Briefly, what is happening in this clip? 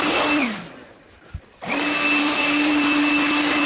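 Makita stick vacuum running with a steady motor whine.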